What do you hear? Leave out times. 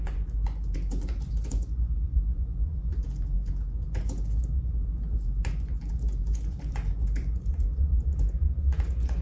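Typing on a computer keyboard.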